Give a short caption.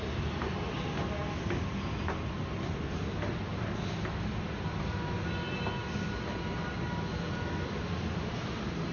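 Vehicle horns honking.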